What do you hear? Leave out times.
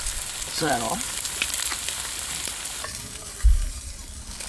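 Eggs sizzling as they fry in a small pan while being stirred with chopsticks.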